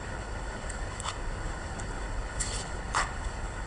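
Playing cards being handled in the hands: a few faint ticks of the cards, then one sharp card click about three seconds in.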